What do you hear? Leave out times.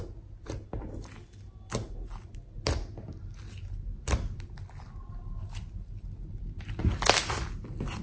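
Hands kneading, squeezing and stretching glossy slime mixed with crumbled eyeshadow powder.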